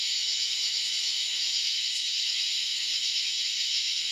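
A steady, unbroken high-pitched chorus of night insects, such as crickets or katydids, with no bangs or pops.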